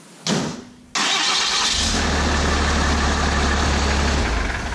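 A pickup hood slams shut once, then the Ram's 6.7 L Cummins turbo-diesel cranks briefly and fires, running at a steady low idle on a freshly swapped pair of batteries.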